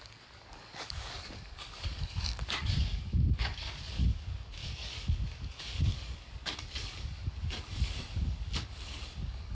Soundscapes > Nature
Raking katalpa leaves 11/16/2023
Raking katalpa leaves
raking, nature, leaves